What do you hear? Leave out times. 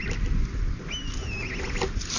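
Dry grass and leaves rustling and crackling close by as a cat rolls and shifts in them, with scattered small clicks and a low wind rumble on the microphone.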